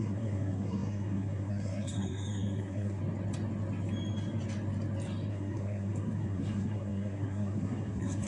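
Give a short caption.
Eating with the hands.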